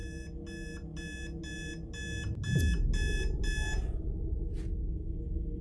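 Small alarm clock beeping about twice a second, stopping about three and a half seconds in, over a low steady drone. About two and a half seconds in, a deep falling boom sets in and a low rumble carries on.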